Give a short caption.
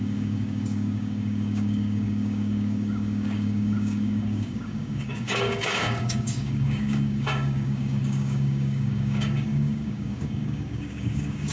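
Cutting torch hissing loudly as it cuts quarter-inch steel plate, over a steady motor hum.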